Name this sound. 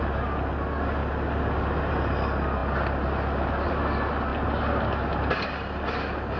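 background noise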